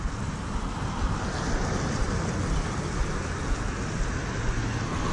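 Steady rushing of wind on a motorcycle rider's camera microphone, mixed with tyre hiss on a wet road as the motorcycle rides along.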